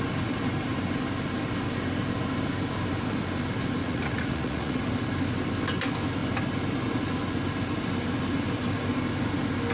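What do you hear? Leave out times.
A steady rushing noise throughout, with a few faint light knocks as a wooden spatula stirs chicken adobo in a stainless steel pot.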